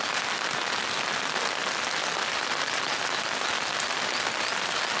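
Steady rain falling, an even hiss scattered with many short ticks of single drops landing nearby.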